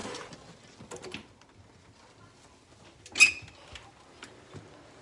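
Scattered light clicks and knocks of movement and handling, with one louder sharp scrape about three seconds in.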